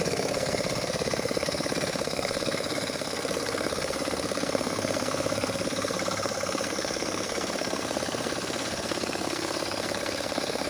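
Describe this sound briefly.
Two-wheel hand tractor's small single-cylinder engine running steadily under load as its cage wheels churn through a flooded rice paddy, puddling the mud for rice planting.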